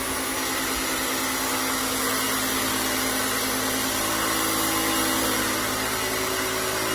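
Battery-powered Ryobi ONE+ 18V fogger running steadily as it sprays disinfectant mist over an ambulance stretcher, a constant motor-and-pump hum.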